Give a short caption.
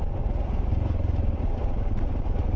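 Mondial RX3i Evo's single-cylinder engine running steadily as the motorcycle rides slowly over a gravel dirt road, with a heavy low rumble and tyre noise on the loose surface.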